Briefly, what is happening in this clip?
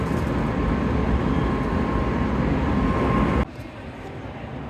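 Train running: a steady, loud rumble with a faint steady whine over it, after a moment's silence.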